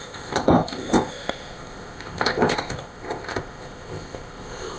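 A few light clicks and taps from small metal parts and hand tools being handled, most of them in the first three seconds: a grub screw is being taken out of a metal retract trunnion with a small driver, and the part is handled at a small bench vise.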